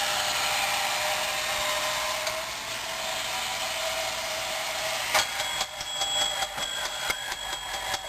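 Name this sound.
toy fire engine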